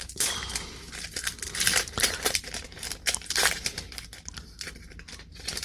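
Crinkling and tearing of a foil trading-card pack wrapper being handled and opened, in irregular rustling strokes.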